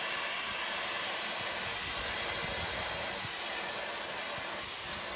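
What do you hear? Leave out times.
Compressed-air blast from the mill's nozzle hissing steadily onto a CNC milling cut in cast iron, with the cutter's faint cutting sound underneath.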